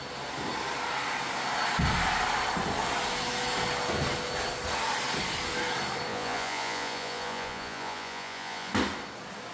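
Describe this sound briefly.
A vacuum cleaner running steadily, its noise swelling and fading as it is moved about, with a few sharp knocks along the way.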